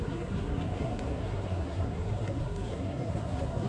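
Steady low rumble of distant city traffic, with a faint thin tone that drops out now and then and a few faint crunches of young corn being chewed.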